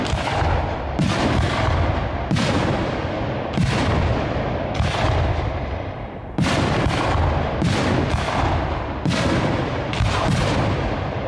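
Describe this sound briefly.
Professional display fireworks (category F4 aerial shells and cakes) going off in a steady sequence.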